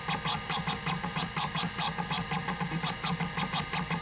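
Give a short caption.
Hitachi DK505-2 stepper-motor hard drive seeking at random under a SpinRite access benchmark: a rapid, even train of buzzy head-stepping clicks over the steady tone of the spinning platters. This is a healthy vintage drive.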